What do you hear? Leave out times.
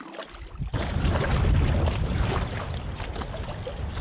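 Canoe paddle strokes and water splashing and lapping at the canoe's side.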